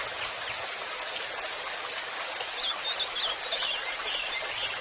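Steady hiss of running water, with small birds chirping over it and a quick flurry of higher chirps about halfway through.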